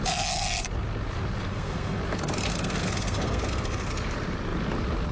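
Boat's outboard motor running steadily, with a Shimano Tiagra 50 Wide overhead game reel being wound against a hooked tuna, its mechanism giving a fast fine clicking through the middle seconds. A short hiss comes about half a second in.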